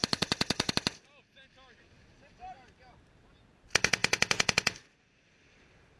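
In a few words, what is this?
machine gun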